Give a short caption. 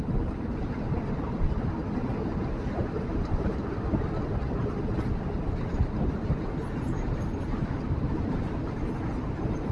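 Steady rumble of an INKA-built KRL KFW i9000 electric commuter train running alongside, heard from a moving motorcycle keeping pace with it.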